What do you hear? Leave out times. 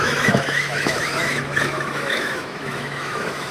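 Losi LMT radio-controlled monster trucks racing on dirt: their electric motors whine, rising and falling in pitch with the throttle, over the scrabble of tyres in loose dirt.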